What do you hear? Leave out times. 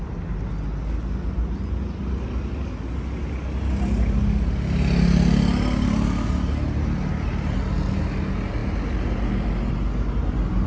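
Road traffic: cars running past on the street, with a steady engine rumble throughout.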